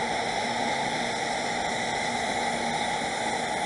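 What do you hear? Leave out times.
Steady static hiss with a faint low hum, the constant noise floor of a live-camera microphone; any sound of the departing train is not clearly heard above it.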